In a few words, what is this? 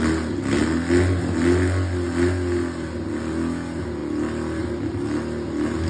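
motorcycle engine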